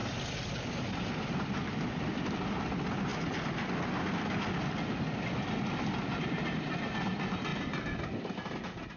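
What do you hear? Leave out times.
A train passing close by on the line.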